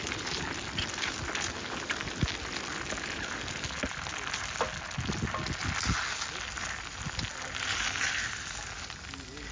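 Glazed meat sizzling and crackling in sauce in a small frying pan on a camping gas burner, with a few sharp clicks and light knocks as chopsticks turn the pieces against the pan.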